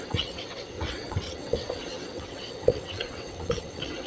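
Marker pen writing on a whiteboard: faint, short strokes and taps of the tip.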